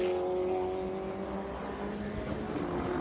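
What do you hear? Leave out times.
SUPER GT race car engines.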